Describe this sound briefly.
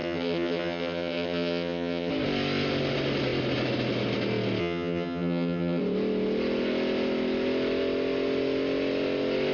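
Street stock race car engine heard from inside the cockpit at race speed. Its pitch climbs under throttle and falls back each time the throttle is lifted, over and over.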